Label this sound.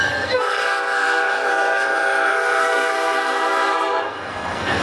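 train horn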